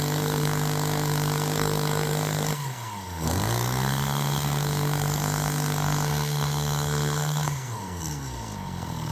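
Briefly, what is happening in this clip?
Maruyama brush cutter's small engine running at high speed.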